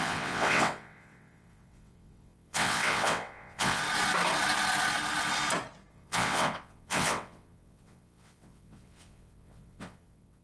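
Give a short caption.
ATV electric winch running in five short bursts.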